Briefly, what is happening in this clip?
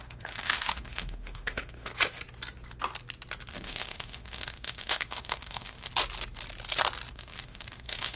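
A trading-card pack's plastic wrapper being torn open and its cellophane inner wrap crinkled by hand as the cards are taken out.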